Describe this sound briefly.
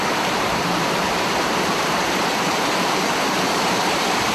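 Water rushing steadily down a steep concrete irrigation chute over rocks.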